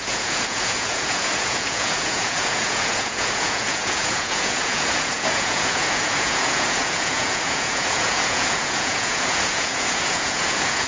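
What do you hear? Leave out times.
Heavy rain pouring down steadily, a loud even hiss with no letup.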